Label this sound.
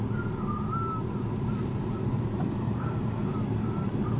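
car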